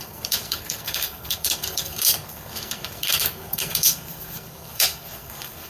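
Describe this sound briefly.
Irregular sharp clicks and short clatters, about fifteen in all.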